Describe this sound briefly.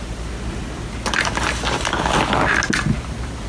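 Small leather goods and accessories being handled and set down in a tray: a few light clicks and taps spread through.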